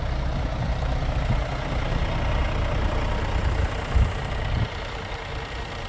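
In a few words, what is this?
truck engine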